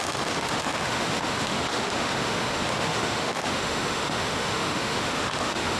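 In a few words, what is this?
cooking utensils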